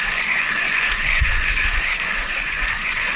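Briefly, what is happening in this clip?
Fishing reel being wound through a retrieve.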